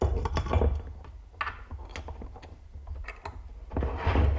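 Metal aluminum injection mold halves being closed and a C-clamp fitted and screwed down on it: a run of sharp metal clicks and knocks, with denser scraping and handling noise near the end.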